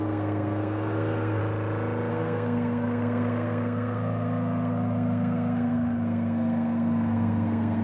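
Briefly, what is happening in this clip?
Detroit Diesel V71 two-stroke diesel, run without its turbo through tall open stacks, pulling a loaded car-hauler trailer away.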